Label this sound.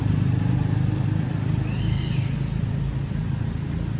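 vehicle engine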